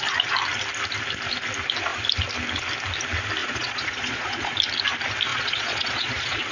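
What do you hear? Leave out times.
Chicken köfte patties deep-frying in hot oil in a steel pot: a steady sizzle full of small crackling pops.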